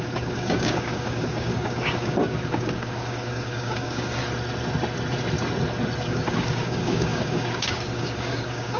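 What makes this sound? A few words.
rooster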